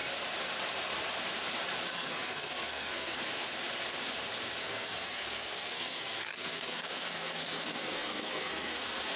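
N scale model trains running on Kato Unitrack: a steady hissing whir of wheels on the track, with a short run of small clicks about six and a half to eight seconds in.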